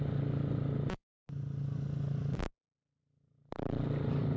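Vespa Sprint automatic scooter's freshly built engine, still being run in, running at a steady cruise with an even low hum. The sound cuts out completely twice, briefly about a second in and for nearly a second around three seconds in.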